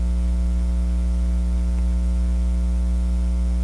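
Steady low electrical mains hum with its overtones, with nothing else over it.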